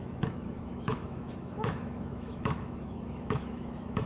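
A basketball bouncing on a concrete court: six sharp bounces at an even pace, under a second apart.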